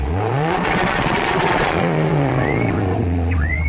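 Four-cylinder car engine with a red valve cover, revved with the hood open: the pitch climbs steeply from idle, holds high for about a second, then falls slowly back toward idle.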